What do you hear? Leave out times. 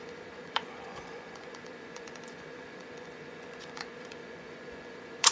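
Sharp clicks and snaps of a plastic battery case as a flat-head screwdriver pries along its seam, about five of them, unevenly spaced.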